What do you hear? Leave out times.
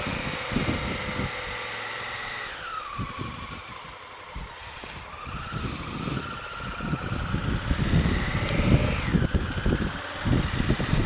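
Honda Africa Twin CRF1000L parallel-twin engine on the move, heard from a helmet-mounted camera with wind buffeting the microphone.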